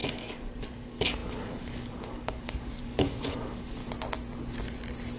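Plastic LEGO Technic pieces clicking and tapping as they are handled and fitted onto the model, with several sharp separate clicks spread through.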